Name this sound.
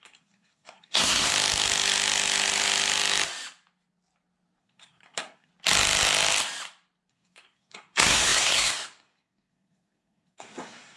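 impact wrench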